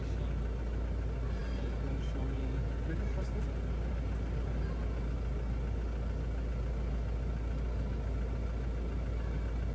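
Toyota Land Cruiser Prado engine idling steadily, with a constant low rumble.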